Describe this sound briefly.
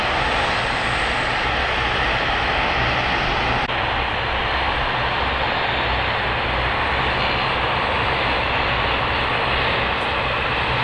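Twin rear-mounted Rolls-Royce BR715 turbofans of a Boeing 717 running at high power.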